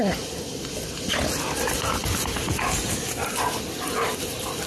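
Two dogs play-wrestling in the grass: soft snuffles, mouth sounds and scuffling, with a scatter of short clicks mostly in the middle.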